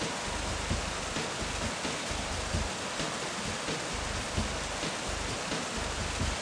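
Mountain waterfall: a steady loud rush of falling, splashing water, an even hiss with no pauses.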